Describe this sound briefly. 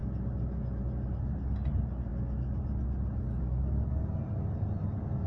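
Komatsu PW140 wheeled excavator's diesel engine and hydraulics working while it digs soil: a steady low rumble with a whine.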